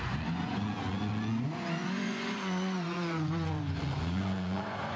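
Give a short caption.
Rally car engines revving hard, rising and falling in pitch again and again as the cars accelerate, shift and brake while racing past on the stage.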